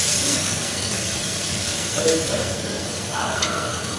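Steady sizzling hiss of food frying in a pan, with faint voices in the background around the middle and near the end.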